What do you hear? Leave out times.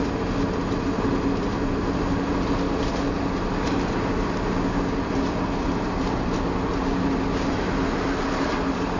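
Steady engine drone and road noise heard from inside a truck cab cruising on a highway, the engine holding an even pitch.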